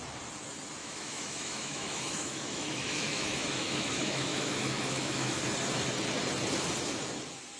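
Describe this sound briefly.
Steady vehicle noise.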